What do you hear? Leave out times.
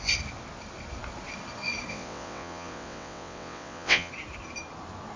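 Metal blade of a multi-tool clinking and scraping against a glass wine bottle: a quick run of sharp clinks with a ringing glass tone, after two duller knocks.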